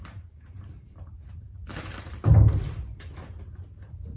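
Insulation batt rustling as it is split and pushed in behind an electrical wire in a wall stud bay, with a single dull thump about halfway through.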